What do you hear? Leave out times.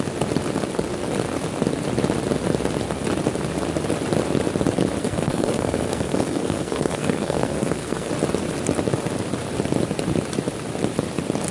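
Heavy rain pouring steadily onto a lake's surface: an even hiss of rainfall with many distinct nearby drops ticking through it.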